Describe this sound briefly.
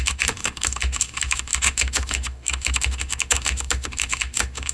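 Typing on a computer keyboard.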